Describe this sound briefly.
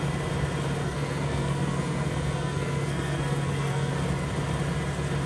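A rice combine harvester's engine running steadily, a loud even drone.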